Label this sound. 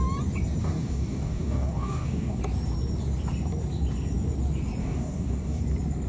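animal call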